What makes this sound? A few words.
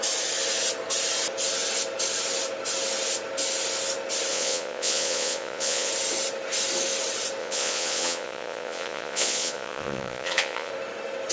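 spray gun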